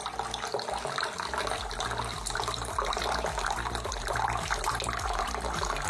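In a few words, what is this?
fountain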